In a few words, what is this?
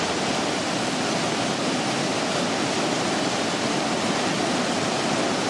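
stream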